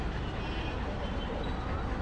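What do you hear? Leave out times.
Road traffic.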